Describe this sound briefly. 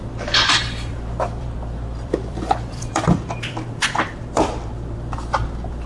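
Trading cards being handled on a table: a few scattered sharp taps and clicks as cards are set down and squared.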